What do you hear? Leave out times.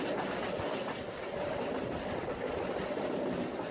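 Supervia Série 500 electric commuter train running at speed, heard from an open window of the car. It makes a steady loud rumble with a constant hum and repeated clicks of the wheels over the rails.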